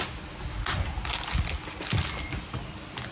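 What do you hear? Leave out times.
An iPad is pulled out of its hard plastic folio case and set down on a desk.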